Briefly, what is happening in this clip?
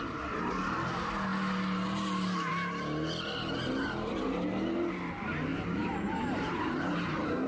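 Cars doing donuts on asphalt: engines revved hard, rising and falling in pitch, over continuous tire squeal as the rear tires spin and smoke.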